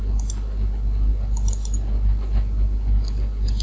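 Computer mouse clicking a few times, including a quick double click about half a second in and a cluster of clicks near the end, over a steady low hum.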